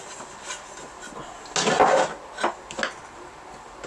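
A Royal FP typewriter's sheet-metal body panel set down on the workbench with a clatter about two seconds in, followed by a few small clicks of typewriter parts being handled.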